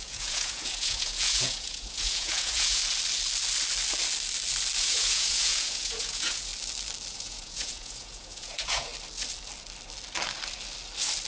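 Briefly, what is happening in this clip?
A soufflé omelette being lifted and folded over in a nonstick frying pan with a turner and a silicone spatula.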